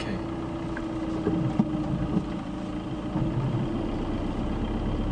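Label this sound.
car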